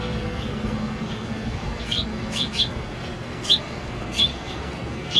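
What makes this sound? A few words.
songbird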